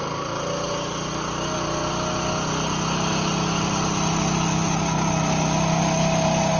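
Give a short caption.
Small tractor powered by a Predator 212 single-cylinder engine, running under load while hauling hay. It grows steadily louder as it comes close, peaks with a sweeping change in pitch as it passes.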